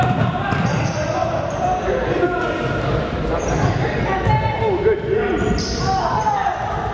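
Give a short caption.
Indoor basketball game: a ball dribbled on a hardwood court with sneakers squeaking and voices calling out, all echoing in a gymnasium.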